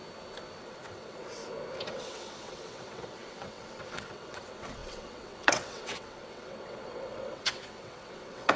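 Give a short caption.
Screwdriver work on a car dashboard's radio mounting screws: quiet handling and scraping, broken by a few sharp clicks and knocks of tool and metal against the dash.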